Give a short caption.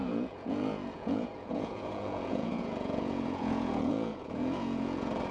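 Enduro dirt bike engine running under load, the revs rising and falling again and again as the throttle is worked over rough trail.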